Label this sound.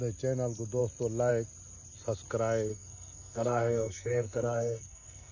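insects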